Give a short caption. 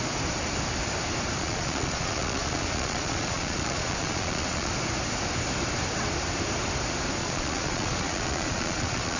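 Gundichaghagi waterfall on the Musala river pouring down in full flow: a loud, steady, unbroken rush of falling water.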